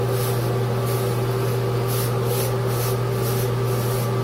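Hair being brushed back with a hairbrush: short, scratchy swishes about twice a second over a steady low hum.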